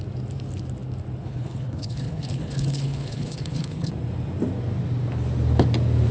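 Foil seasoning sachets crinkling as they are squeezed out over a bowl of instant noodles, with a few sharp clicks in the last couple of seconds. A steady low hum runs underneath.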